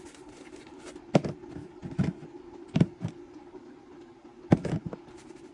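A seasoning container being handled and shaken over a metal pot: several sharp taps and knocks, some in quick pairs, about one and a half, three and four and a half seconds in. A steady low hum runs underneath.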